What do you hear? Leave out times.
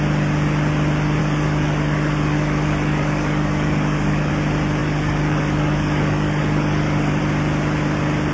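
Steady electrical mains hum with a constant hiss and nothing else: the noise floor of an old analogue video recording. It neither changes nor breaks.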